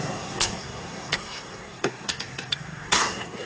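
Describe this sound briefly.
Metal noodle strainer knocking and clinking against the rim and sides of an aluminium cooking pot.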